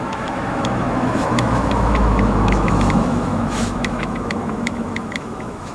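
A vehicle passing by: a low rumble that swells to its loudest one and a half to two and a half seconds in and then fades away, with a scatter of light ticks over it.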